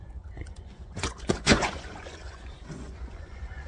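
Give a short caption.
A large common carp thrashing as it is held in shallow lake water.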